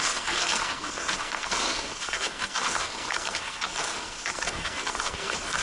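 Cross-country skis sliding and scraping on groomed snow, with irregular sharper crunches from strides and pole plants.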